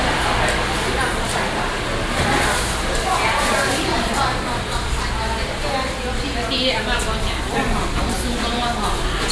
新竹中央市場, Hsinchu City - Walking in the traditional market
Walking in the traditional market inside